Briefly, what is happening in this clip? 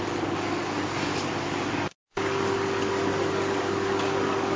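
Steady hum from a JR East 717 series electric train standing at the platform with its doors open, a constant tone running through it, over the general noise of the station.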